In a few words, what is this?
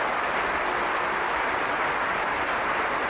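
audience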